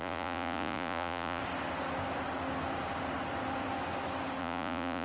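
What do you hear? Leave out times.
Steady mechanical drone of construction machinery: an even rushing noise with a constant low hum running through it and no distinct events.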